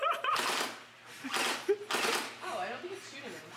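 Electric toy blaster firing on automatic in three short rattling bursts, mixed with voices and laughter.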